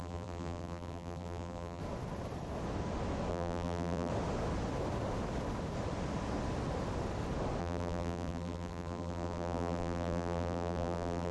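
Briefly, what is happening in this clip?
Single-engine light aircraft in cruise flight: steady, loud engine, propeller and wind noise as heard inside a cockpit.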